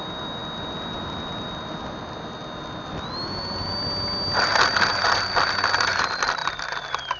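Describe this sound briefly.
Drifter ultralight's engine, heard from on board.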